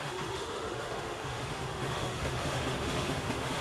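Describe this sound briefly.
Steam traction engines running along a road, a steady mechanical clatter with a fast, even beat from the engines' motion and exhaust.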